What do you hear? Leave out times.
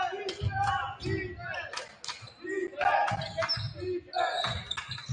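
Basketball bouncing on a hardwood gym floor during play, many short thuds throughout.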